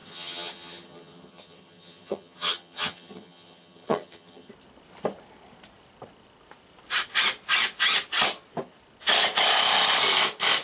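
Ryobi cordless drill-driver driving screws into a wooden frame: several short bursts, then one longer run of about a second and a half near the end. Before that, handling rustle and a few knocks of wood.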